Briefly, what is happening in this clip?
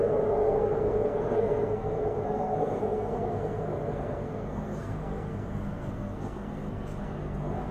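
Inside an elevated BTS Skytrain car running along the viaduct: a steady rumble of wheels and motors with a low hum.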